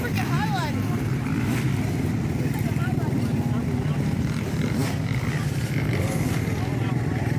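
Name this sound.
dirt bike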